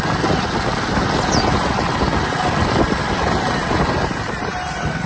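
A low, steady rumble of a moving vehicle with wind buffeting the microphone.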